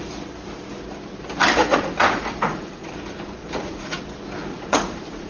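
Hard clicks and clacks of a case part being worked against a graphics card's mounting bracket at the back of a PC case: a cluster of knocks about one and a half to two and a half seconds in, a few lighter taps after, and one sharp click near five seconds.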